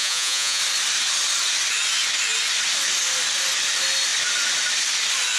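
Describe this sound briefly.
Electric angle grinder with a thin disc cutting into a steel box-section frame rail: a steady hiss of the wheel on the metal, with the motor's whine wavering a little as it takes the load.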